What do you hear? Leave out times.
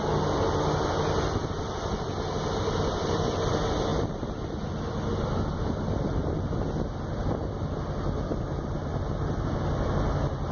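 1988 GMC C7000 truck's carburetted gasoline engine idling steadily, heard with the hood open.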